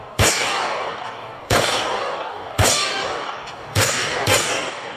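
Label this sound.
pistol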